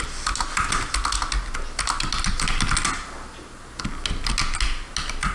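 Typing on a computer keyboard: a quick, irregular run of key clicks, with a short pause a little past halfway before the typing resumes.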